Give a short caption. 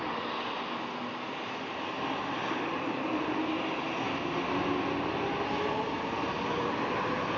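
Airbus A350-900's Rolls-Royce Trent XWB jet engines loud during the landing rollout, the noise rough and shifting. In the later part, an Airbus A321neo's Pratt & Whitney geared turbofans spool up with a steadily rising whine as it begins its takeoff roll.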